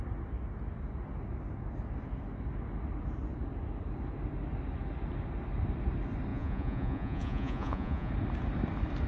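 Wind rumbling on the microphone over the low sound of a distant approaching freight train, slowly getting louder toward the end.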